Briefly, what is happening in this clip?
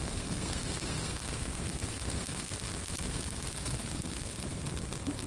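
Gas burner flame hissing under a glass test tube, with scattered faint crackles and ticks as intercalated graphite expands in the heat.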